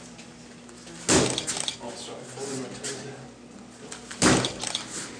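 Two sharp smacks of a boxing-gloved punch landing on a handheld Thai pad, about three seconds apart, each followed by a few lighter knocks.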